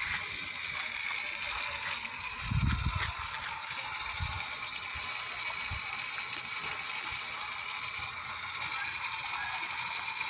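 Steady high hiss of outdoor background noise, with a brief low rumble about two and a half seconds in.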